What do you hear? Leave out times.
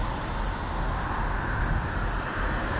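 Steady road noise of a moving vehicle heard from inside: a low rumble under a broad hiss.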